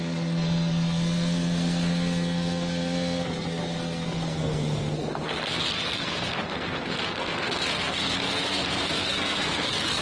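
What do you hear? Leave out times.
Sea-Doo personal watercraft engine running under way on a river.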